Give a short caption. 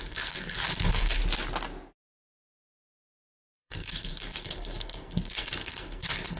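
Foil wrappers of Topps Chrome Formula 1 card packs crinkling and tearing open in two bursts.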